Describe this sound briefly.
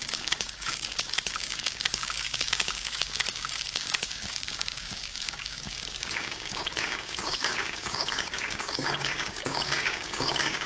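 A dense, jumbled mass of many overlaid copies of the same eating sounds: wet squelching, crunching and scraping, all playing on top of one another.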